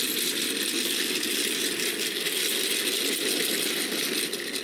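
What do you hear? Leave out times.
Small wheels of a die-cast toy truck rolling on a wooden floor, pushed by hand: a steady rattling rumble with fine clicks.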